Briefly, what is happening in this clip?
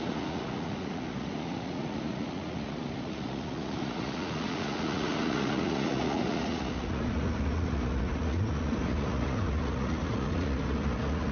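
Ocean surf breaking.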